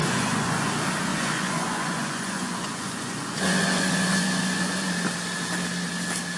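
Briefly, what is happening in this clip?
A steady engine hum with a faint higher whine.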